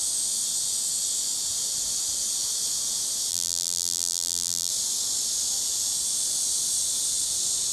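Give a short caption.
Dense, steady high-pitched chorus of summer cicadas.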